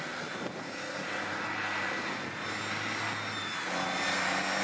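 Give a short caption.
JCB Fastrac 3200 tractor's diesel engine running under load as it approaches, pulling a grain trailer across stubble.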